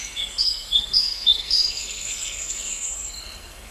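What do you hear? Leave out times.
Songbirds singing.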